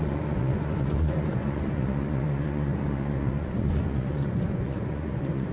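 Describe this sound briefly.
Road and engine noise inside a moving car at highway speed: a steady low rumble of tyres and engine.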